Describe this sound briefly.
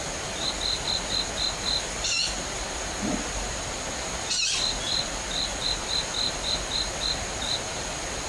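Night calls of an unidentified creature, which the recordist takes for a bird and suspects may be a young owl. About seven short, harsh, high calls, with runs of six to eight quick high pips between them, over a steady high-pitched insect-like drone.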